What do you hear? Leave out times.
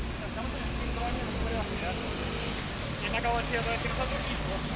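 City street ambience.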